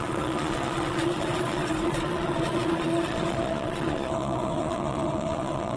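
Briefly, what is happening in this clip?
Claas Jaguar 950 forage harvester running steadily under load while chopping maize, a constant engine-and-machinery hum. The sound changes abruptly several times.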